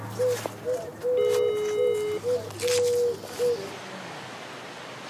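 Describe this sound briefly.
A dove cooing in a repeating phrase of one longer note and two short ones.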